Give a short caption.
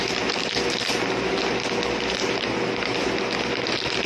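Plastic courier bag crinkling and crackling as hands pull it open.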